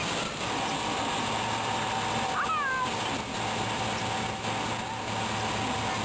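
Camcorder location sound of an outdoor scene with an SUV starting to play: steady background noise with a low hum and faint steady tones, and one short falling cry about two and a half seconds in.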